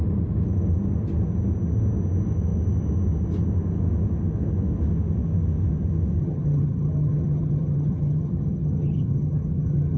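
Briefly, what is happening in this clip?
Driver's-cab running noise of a Škoda RegioPanter electric multiple unit under way.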